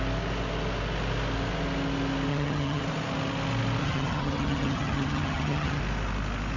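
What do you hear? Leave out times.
Ford 5610 tractor's four-cylinder diesel engine running steadily at close range, pulling a feed wagon along the cattle feed passage.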